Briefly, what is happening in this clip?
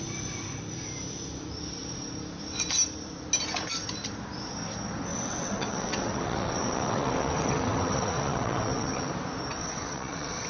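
Road traffic rumbling in the background, swelling and fading as vehicles pass, with a thin high chirping tone that comes and goes.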